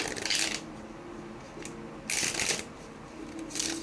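Tarot cards being shuffled by hand: three short bursts of shuffling, about a second and a half apart.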